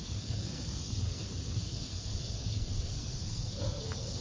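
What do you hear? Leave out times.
Outdoor summer ambience beside a rice paddy: a steady high-pitched insect drone, with a low rumble underneath and a few faint short chirps.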